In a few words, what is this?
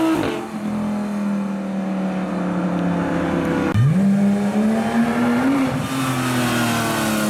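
sports car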